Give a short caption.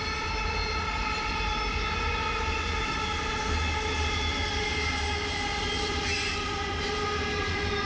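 A train moving through a station, with a steady low running rumble.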